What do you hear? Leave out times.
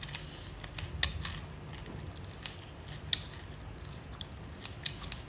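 Close-up crisp crunching and chewing of raw vegetables, bell pepper and bitter melon.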